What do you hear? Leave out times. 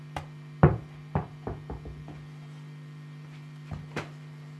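A ball printed as a globe hitting the floor.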